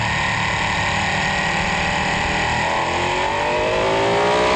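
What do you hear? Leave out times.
Ducati 899 Panigale's V-twin engine under way at track speed, with wind rush over the fairing.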